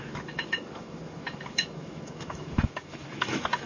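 Light clicks and taps of chopped asparagus pieces being handled and gathered on a plastic cutting board, with one sharper knock about three seconds in.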